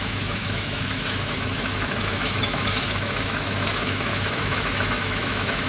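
Adobo sauce bubbling and sizzling steadily in a wok while handfuls of water spinach are dropped in, with a few faint ticks.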